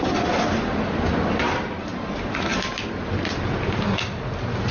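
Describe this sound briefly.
Small clicks and knocks of a plastic wet dog-food tray and bowls being handled and set on a tile floor.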